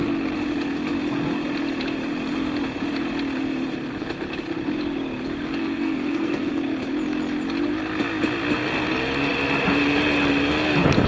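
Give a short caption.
Dirt bike engine running as it is ridden along a trail, its pitch wavering up and down with the throttle.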